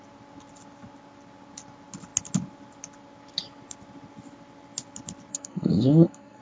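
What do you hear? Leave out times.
Computer keyboard keystrokes, irregular and spaced out, as a run of capital letters is typed, over a faint steady hum.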